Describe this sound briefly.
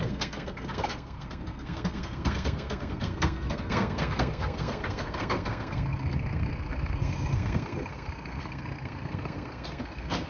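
Livestock transport truck's diesel engine idling steadily, with scattered knocks and clatters.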